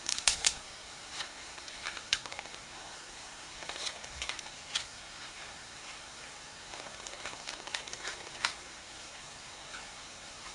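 Pages of a mixed-media art journal being turned one after another: faint paper rustles and flicks with scattered sharp clicks, coming in a few short clusters.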